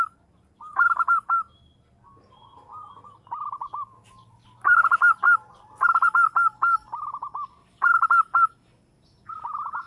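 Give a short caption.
Zebra dove (perkutut) calling.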